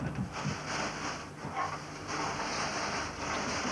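Steady hiss with a faint low hum, with a few weak, indistinct sounds now and then.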